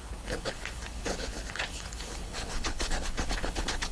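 Pen scratching faintly on a paper tag as it marks a line along the edge, in short light strokes that get a little busier near the end.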